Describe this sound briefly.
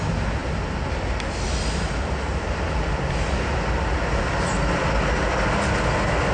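Diesel freight train passing close by.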